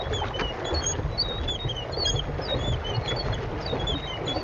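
Small birds chirping over and over in short, high notes, over a low steady rumble.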